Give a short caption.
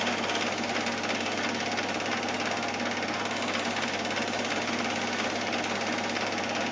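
Cine film projector running: a steady, rapid clatter of the film-advance mechanism over a constant low hum.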